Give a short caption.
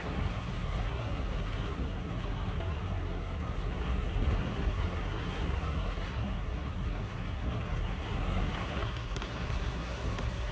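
Heavy storm rain and wind beating on a car, heard from inside the cabin as a steady rushing noise with a low rumble.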